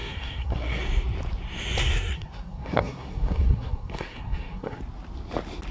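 Footsteps of shoes on gritty sandstone slickrock at an unhurried walking pace: irregular soft scuffs and sharp little clicks.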